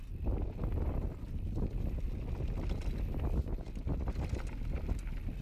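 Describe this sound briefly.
Downhill mountain bike ridden fast over a loose gravel trail: tyres rumbling over stones.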